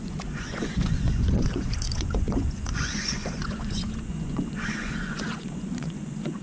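A plastic fishing kayak sitting on open sea water: a low wind rumble on the microphone, water sounds against the hull and a few small knocks, with the rumble easing off near the end.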